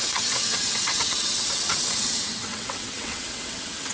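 A steady high hiss that drops away a little past halfway, with a few faint clicks of fingers picking at the opened laptop's plastic case and metal drive bay.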